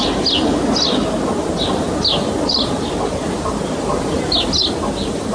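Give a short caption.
Small birds chirping: short, high, falling chirps, often two in quick succession, at irregular intervals over a steady low hiss.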